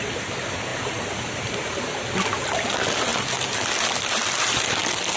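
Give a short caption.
Shallow stream water trickling, with wet hands splashing and rustling in the water.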